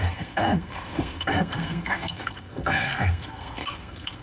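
Hurried eating of instant noodles: slurping, with spoons clinking and scraping in bowls in short irregular bursts.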